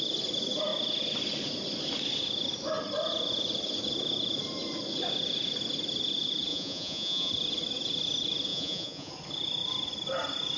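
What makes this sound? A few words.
insects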